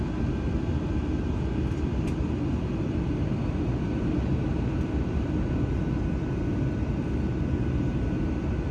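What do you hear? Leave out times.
Steady cabin noise inside an Airbus A321-231 on its descent: engines and airflow over the fuselage make an even, low roar, with a faint high steady whine above it.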